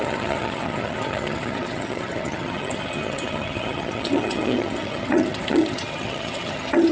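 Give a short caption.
Beaten egg frying in hot oil in a frying pan: a steady sizzle, broken several times by short sharp clicks and knocks.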